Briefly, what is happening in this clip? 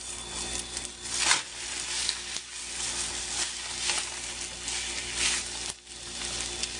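An egg omelette with ham and pizza toppings frying in a nonstick pan on an electric stove, a steady sizzle, broken a few times by sharp scrapes and taps of a spatula against the pan as the omelette is turned and folded over.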